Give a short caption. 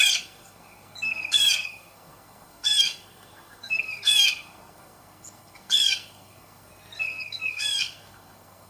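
Blue jays calling.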